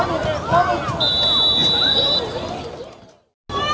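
Shouting voices of players and spectators during a youth football play, with a referee's whistle blown once for about a second to end the play. The sound then fades away briefly near the end.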